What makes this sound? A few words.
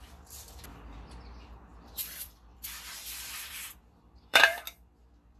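spray can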